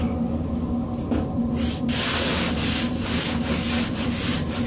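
Wave brushes' bristles rubbing over short, close-cropped hair in quick repeated strokes, starting about two seconds in. A single sharp click comes a little before the brushing.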